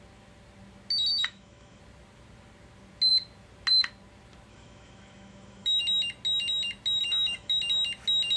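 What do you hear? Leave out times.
iMAX B6 LiPo balance charger beeping as its buttons are pressed.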